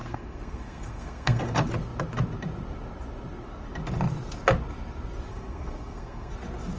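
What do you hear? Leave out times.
Plastic drink bottles handled in a mini-fridge door shelf: a few scattered knocks and rattles as bottles are lifted out and set back, over a steady low hum.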